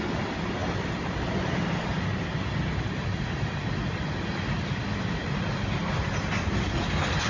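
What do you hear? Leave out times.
Freight train of covered hopper and tank cars rolling past in a steady rumble.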